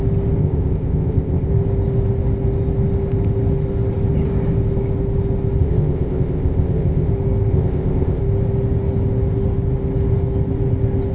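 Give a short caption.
Steady running rumble of a passenger train in motion, heard from inside the carriage, with a constant mid-pitched hum over it.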